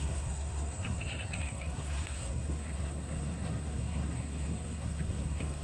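Outdoor insect drone: one steady high-pitched tone over a low steady rumble, with a few brief faint chirps and a single click about one and a half seconds in.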